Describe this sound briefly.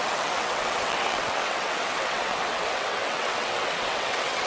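Steady rush of sea surf breaking on a beach, with no distinct events.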